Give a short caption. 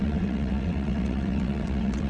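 Car engine idling steadily, heard from inside the cabin as a low, even hum.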